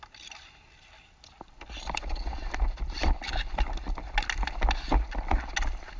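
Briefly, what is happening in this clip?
A dek hockey player running on plastic sport-court tiles, heard close from a body-worn GoPro.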